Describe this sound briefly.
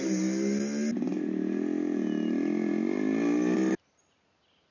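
Motorcycle engine running and revving.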